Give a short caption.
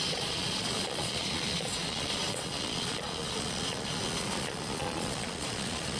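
Hitachi EX-series hydraulic excavator running steadily, its diesel engine joined by a pitched hydraulic drone that comes and goes as the boom and bucket move.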